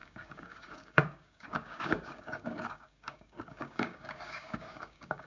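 A table knife slitting the packing tape along a cardboard box's seam: a sharp knock about a second in, then a run of short scraping and crackling sounds as the blade cuts through the tape.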